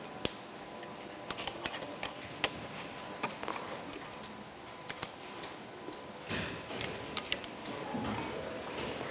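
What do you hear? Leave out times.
Small hooked weights clicking and clinking against the hooks of a lever beam as they are picked up from the table and hung on either side to balance it. A scattered string of light, sharp clicks.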